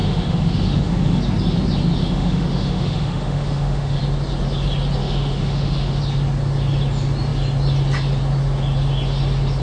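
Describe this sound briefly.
Chicks peeping in many short, high calls, scattered throughout, over a steady low hum.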